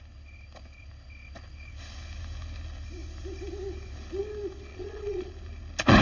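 An owl hooting: a quick run of three hoots, then two longer ones, about three seconds in. A sudden loud bang near the end.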